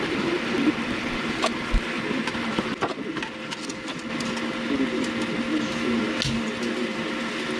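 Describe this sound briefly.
Prusa Mini 3D printer printing: its stepper motors whine in shifting tones as the print head moves back and forth, over a steady hiss.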